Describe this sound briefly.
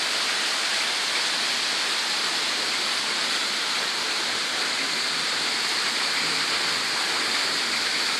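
Water falling from a running cooling tower into its basin: a steady, even rushing like heavy rain or a waterfall.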